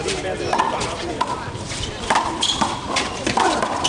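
Big rubber handball being slapped by open hands and hitting the concrete court walls during a rally: a series of sharp, irregular smacks.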